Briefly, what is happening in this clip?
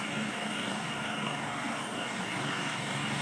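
Braun food processor motor running with its plastic dough blade turning through flour and water, kneading roti dough.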